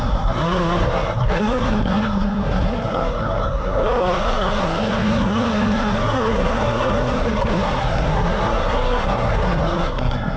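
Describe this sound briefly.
Neon race car's four-cylinder engine, heard from inside the cabin at race pace. Its pitch climbs under acceleration and falls back with shifts and braking several times, over steady road and wind noise.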